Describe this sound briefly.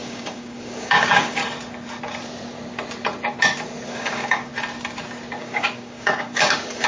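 A hand ratchet clicking in quick runs, with metal clanks in between, as hardware is tightened while a replacement lower ball joint is fitted to a control arm.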